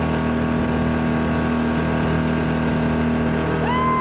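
Towing motorboat's engine running steadily at speed, with the hiss of water spray. Near the end a person lets out a long, held high shout.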